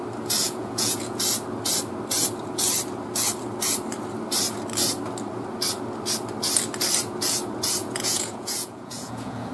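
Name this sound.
spray can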